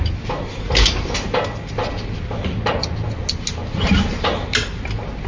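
Screwdriver driving screws into a battery bracket by hand: a few scattered small clicks and taps of metal on the bracket, with the loudest about half a second in and just before the end.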